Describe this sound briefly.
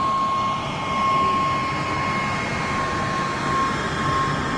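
De Havilland Vampire jet fighter taxiing past, its jet engine giving a steady high whine over a rushing hiss.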